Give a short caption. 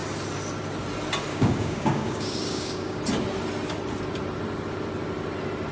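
High-speed thin-wall injection molding machine running.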